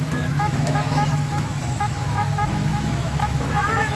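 Busy street ambience: a steady low rumble of vehicle engines, with indistinct voices of people around.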